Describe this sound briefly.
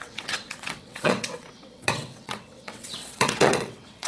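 Plastic noodle packaging crinkling and crackling as the bag is torn open and the plastic tray and sauce sachet are handled.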